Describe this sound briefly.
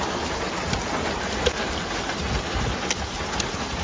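Hailstones and heavy rain pelting gravel ground in a dense, steady patter of countless small hits.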